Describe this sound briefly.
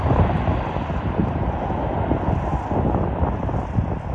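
Distant jet noise from a twin-engine airliner rolling out on the runway after touchdown: a steady rush, with gusts of wind buffeting the microphone.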